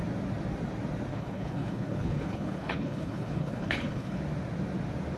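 Electric hand mixer running steadily at low speed, with two light clicks about three and four seconds in.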